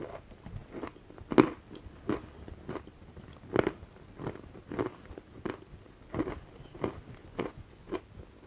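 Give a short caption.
Bites and chewing of a lump of white chalk.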